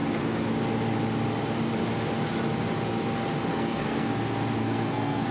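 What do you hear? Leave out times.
New York City subway train running between stations: a steady rumble of wheels on rail with a continuous hum.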